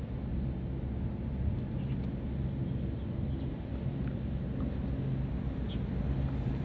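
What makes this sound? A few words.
ship engine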